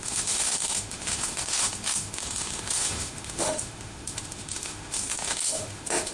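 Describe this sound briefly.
Thin clear plastic bag crinkling and rustling in irregular spurts as a USB cable is worked out of it by hand, with a few louder handling noises among them.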